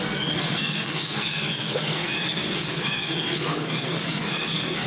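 Dense chorus of birds chirping and squawking: many short, high calls that glide downward, overlapping one another throughout.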